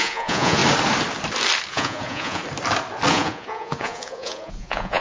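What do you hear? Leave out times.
Dry feed pellets and dog kibble poured from a plastic scoop into a feed bucket, rattling and clattering in several pours, with a dense patter of small hits in the later pour.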